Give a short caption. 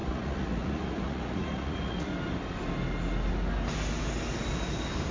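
Steady low rumble of a Scania K-310 bus's engine and running gear, heard from inside the cabin.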